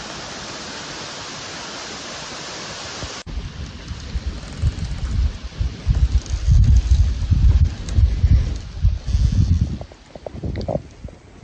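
A steady hiss that cuts off about three and a half seconds in, then irregular low gusts of wind buffeting the microphone, with a few light clicks near the end.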